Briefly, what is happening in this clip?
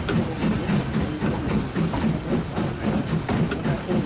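L&Y Class 27 0-6-0 steam locomotive 52322 pulling away, its exhaust beating in a steady rhythmic chuff, heard from a carriage behind the engine.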